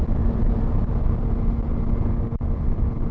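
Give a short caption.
Snowmobile engine running at a steady cruising speed over a heavy low rumble.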